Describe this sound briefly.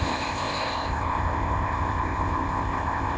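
KiHa 40-series diesel railcar idling at a platform.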